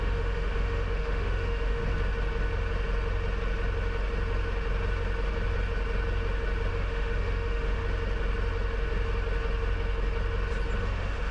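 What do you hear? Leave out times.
Tractor loader engine running steadily, heard from inside the cab.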